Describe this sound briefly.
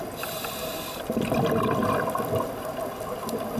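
Scuba diver breathing through a regulator underwater.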